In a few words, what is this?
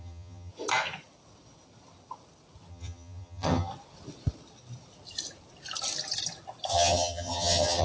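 pouring rice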